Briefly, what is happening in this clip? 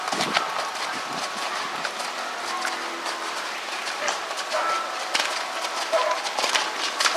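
Hoofbeats of a ridden Thoroughbred horse on a soft dirt arena: a steady run of dull thuds.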